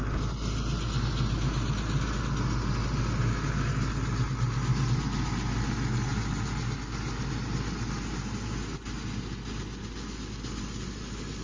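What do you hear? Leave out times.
Massey Ferguson 385 tractor's four-cylinder diesel engine running steadily under load, with its rear cutter implement working through dry straw.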